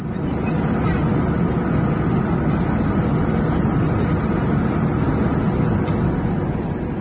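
Steady deep rumble of a jet airliner in flight heard from inside the cabin: engine and airflow noise, cutting in abruptly.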